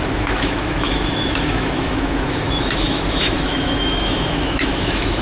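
A metal spoon stirring chicken pieces in thick wet masala marinade on a ceramic plate. It gives a handful of sharp clinks against the plate over a steady low hum.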